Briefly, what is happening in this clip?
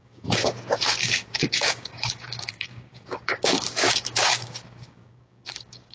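A kitten scrabbling and clawing at the carpeted floor close by.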